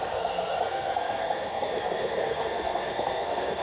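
The electric motor and geared drive of a loaded radio-controlled dump truck run steadily under load as it crawls up a muddy slope, with a faint whine that drifts gently up and down in pitch.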